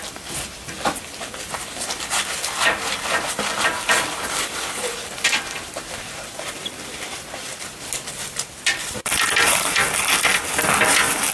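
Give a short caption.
Sunflower seeds being rubbed and picked by hand out of dried sunflower heads: a dense, irregular crackling rustle with seeds pattering onto a cloth-covered table.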